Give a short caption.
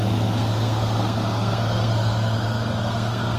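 Heavy diesel truck engines running on the road: a strong steady engine drone.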